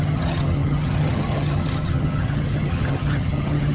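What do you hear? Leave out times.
Kawasaki Brute Force 750 ATV's V-twin engine running under way.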